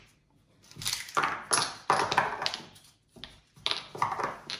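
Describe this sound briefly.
Backgammon checkers being set down on the board and stacked: a string of sharp clacks as checkers knock onto the playing surface and against each other.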